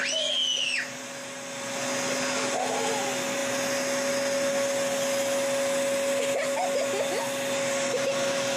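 Vacuum cleaner running steadily, its hose held to a child's long hair and sucking it up: a constant motor hum over a steady rush of air. The level dips briefly a little under a second in, then recovers.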